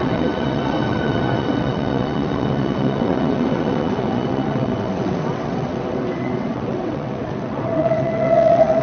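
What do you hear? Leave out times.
Class 395 'Javelin' electric multiple unit slowing to a stop alongside a platform: a rumble of wheels on rail under an electric whine that falls slowly in pitch as it brakes.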